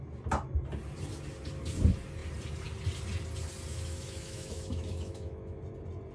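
Kitchen tap turned on about half a second in, water running into a stainless-steel sink for about five seconds, then shut off; a dull knock partway through.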